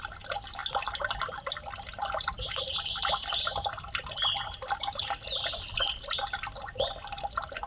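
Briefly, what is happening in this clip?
Steady, dense pattering and trickling of water drops, with short bird chirps now and then.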